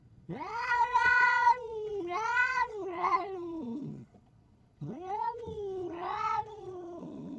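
Domestic cat yowling in two long stretches of drawn-out, wavering calls, the second starting a little past halfway; an angry cat's caterwaul.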